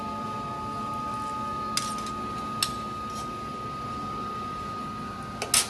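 Stainless steel serving tongs and ladles clinking lightly against steel food pans a few times, with a louder cluster of clinks near the end, over a steady restaurant hum that carries a faint constant high tone.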